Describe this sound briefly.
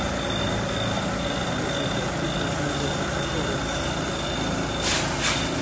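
Engine running steadily at a constant speed, from the spraying rig on the truck that feeds the disinfectant hoses.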